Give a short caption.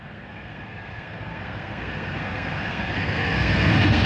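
A Class 66 diesel locomotive passes beneath.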